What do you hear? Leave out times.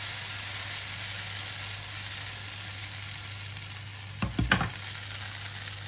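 Potato pancake batter sizzling steadily in a hot pan of lard as it is ladled in.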